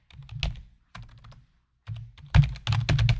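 Typing on a computer keyboard: a few scattered keystrokes, then a quick run of keys near the end.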